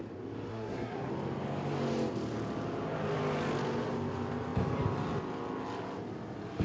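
Dirt-track street stock race car engines running hard as a pair of cars circles the oval, swelling to their loudest about three seconds in. Two short low thumps come near the end.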